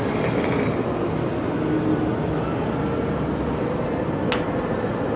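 Steady background din of a large indoor amusement park, with one sharp click about four seconds in as a putter taps a mini-golf ball off the tee.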